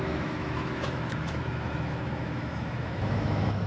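Pilatus PC-6 Porter's engine and propeller idling on the ground, a steady low drone that gets louder a little after three seconds in.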